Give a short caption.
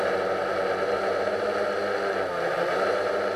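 Quadcopter drone's electric motors and propellers whirring steadily, heard close up from the camera mounted on the drone.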